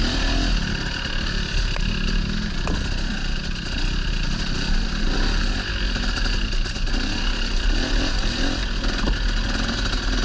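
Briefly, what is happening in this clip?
Dirt bike engine running under changing throttle, its pitch rising and falling as it is ridden along a trail, with scattered knocks and rattles from the bike over rough ground.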